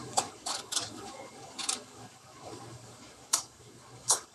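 Kitchen knife paring the skin off a green eggplant in short strokes, each a brief scraping click, about seven of them at irregular intervals.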